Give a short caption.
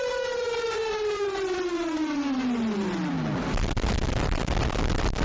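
Mock emergency alert system alarm played in reverse.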